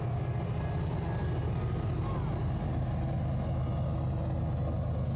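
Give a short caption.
Freight train passing close by: hopper cars rolling over the rails.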